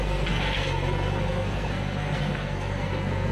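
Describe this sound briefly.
An engine running steadily: a low, even hum that holds the same pitch throughout.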